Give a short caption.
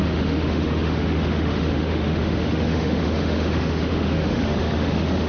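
Cessna 152's four-cylinder piston engine running steadily, heard as a constant low drone under a loud, even rush of wind over a wing-mounted action-camera microphone.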